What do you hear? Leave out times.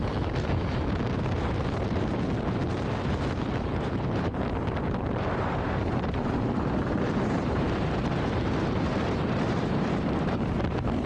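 Motorcycle engine and wind rushing over the microphone while riding at speed, loud and steady.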